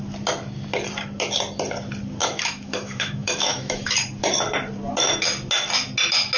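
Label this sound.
bowls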